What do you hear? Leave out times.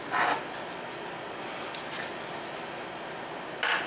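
A computer motherboard handled and turned over on a bench mat.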